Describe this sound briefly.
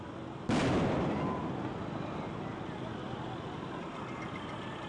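Fireworks going off overhead: four sharp bangs.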